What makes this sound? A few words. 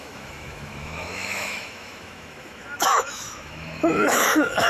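cough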